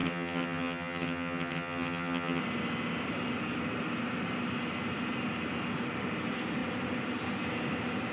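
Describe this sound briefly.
Hydraulic excavator's diesel engine running steadily under working load, with a constant hum.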